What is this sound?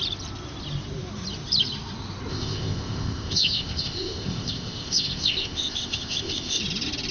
Soundscapes > Nature
empty schoolyard in Tunisia countryside
ambiance, ambience, birds, chicken, countryside, El-Kef, field-recording, school, school-yard, sparrow, sparrows, Tunisia, Tunisie, voices, women